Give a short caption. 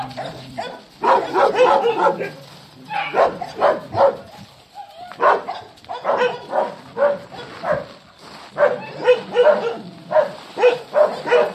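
Dogs barking in quick bursts during rough play.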